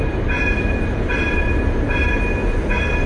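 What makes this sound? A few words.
crossing bell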